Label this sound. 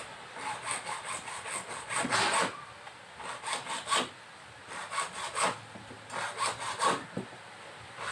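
hacksaw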